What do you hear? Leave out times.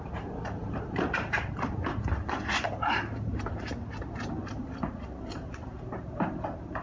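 A man's running footsteps on concrete, irregular sharp steps, scuffs and quick stops, with hard panting breaths from the sprint.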